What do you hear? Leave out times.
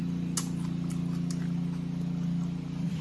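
Close-up chewing and biting on boiled beef and greens, soft wet clicks and small crunches.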